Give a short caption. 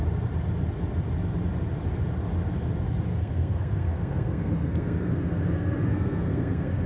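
Steady engine and tyre drone heard from inside a car moving at highway speed.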